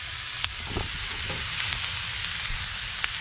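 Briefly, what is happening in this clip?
Sliced bell peppers and onions sizzling in a large cast iron skillet on a wood-burning camp stove, a steady hiss with a few sharp clicks and scrapes as a slotted spatula stirs them against the pan.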